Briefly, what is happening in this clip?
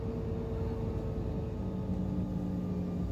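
Interior sound of a Solaris Urbino 15 III city bus under way: the diesel engine and Voith automatic gearbox running with a steady rumble and several whining tones that slowly shift in pitch.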